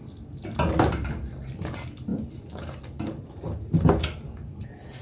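Thick stew stirred in a pot with a slotted spoon: about four separate wet, sloshing strokes, the loudest about three and a half seconds in.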